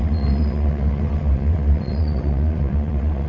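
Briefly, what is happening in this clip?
Stagecoach Supertram tram running along its track, heard from inside the passenger saloon: a steady low rumble with a constant motor hum over it.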